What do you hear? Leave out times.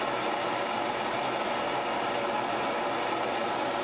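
Handheld gas torch burning with a steady rushing hiss as it heats an aluminum miter saw fence to melt aluminum brazing rod into a crack.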